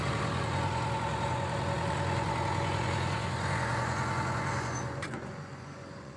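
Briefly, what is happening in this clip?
Diesel engine of a Sumitomo long-arm excavator idling steadily.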